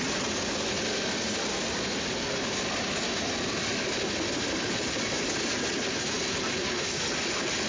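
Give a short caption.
Coal train's hopper cars rolling past on the rails.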